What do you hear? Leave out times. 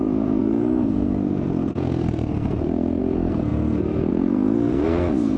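Turbocharged 2021 Yamaha YZ450F's single-cylinder four-stroke engine running under way on a dirt trail, the revs rising and falling over and over with the throttle.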